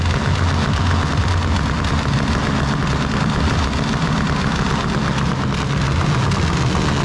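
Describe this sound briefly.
Loud motorcycle engines running and revving, with a rapid staccato of firing pulses.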